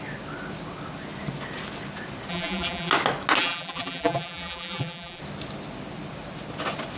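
Snap-on plastic back cover of a Samsung Galaxy phone being prised off by fingernail: two or three sharp snaps of its clips letting go about three seconds in, followed by a few lighter clicks and handling.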